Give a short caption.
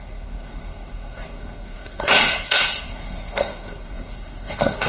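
Sharp clacks and knocks from the frame of an Ab Tomic ab exerciser being handled and pushed by hand.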